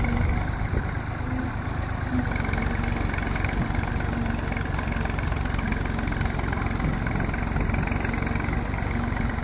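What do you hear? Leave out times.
An engine running steadily throughout, with voices in the background.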